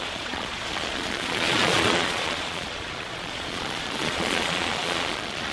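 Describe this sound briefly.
Small bay waves washing up on a sandy beach.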